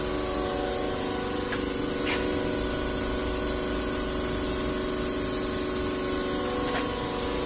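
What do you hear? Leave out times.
Excavator-mounted hydraulic rock drill rig running steadily: an even machine hum made of several steady tones with a faint rapid pulsing, and a few faint clicks.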